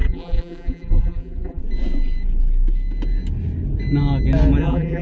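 Steady low rumble of a car driving, heard inside the cabin. A man starts talking over it about three and a half seconds in.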